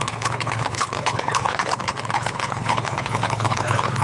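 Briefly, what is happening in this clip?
Many horses' hooves clip-clopping on an asphalt road as a group of riders passes, a dense run of overlapping hoof strikes.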